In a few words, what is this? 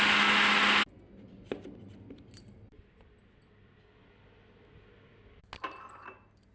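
blender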